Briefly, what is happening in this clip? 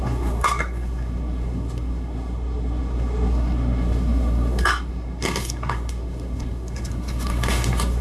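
Plastic measuring cups clacking together as a nested set is handled and pulled apart: a scattering of sharp clicks, a few single and two small clusters, over a steady low hum.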